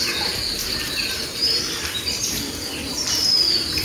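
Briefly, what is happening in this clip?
Outdoor birdsong.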